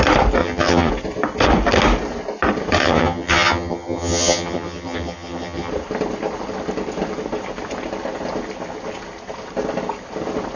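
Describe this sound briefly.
A broad cleaver-style knife chopping red onions on a chopping board, each stroke a sharp knock.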